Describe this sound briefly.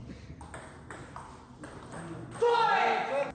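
Table tennis ball clicking off bats and the table, with short sharp ticks through the serve and rally.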